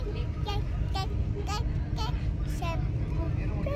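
Steady low rumble of the Vande Bharat Express electric train running at speed, heard from inside the coach. A voice comes through in short phrases about twice a second.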